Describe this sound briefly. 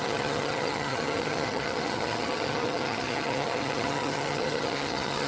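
Intermediate copper wire drawing machine with an inline annealer running: a steady machine hum with several held tones over an even rushing noise.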